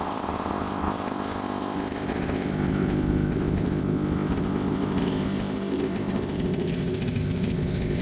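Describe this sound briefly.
Motorcycle engines running at road speed, with heavy wind rush over the microphone of the moving bike.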